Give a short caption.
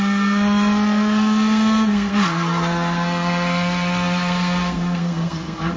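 Race car engine heard from inside the car under hard acceleration.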